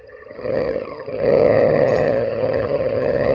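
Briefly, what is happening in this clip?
Yamaha Ténéré 700's 689cc CP2 parallel-twin engine pulling the bike through a shallow stream ford, its revs rising and falling with the throttle.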